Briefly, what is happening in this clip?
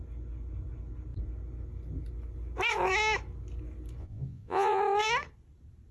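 Domestic cat meowing over and over, about seven drawn-out meows, four close together.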